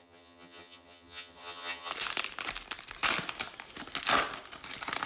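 A baseball card pack's wrapper being torn open by hand, crinkling throughout, with the loudest tears about two, three and four seconds in.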